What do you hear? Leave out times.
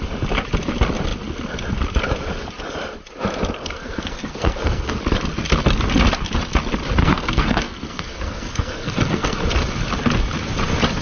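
Mountain bike riding fast down a rough dirt singletrack: tyres rumbling and the bike rattling and knocking irregularly over roots and rocks.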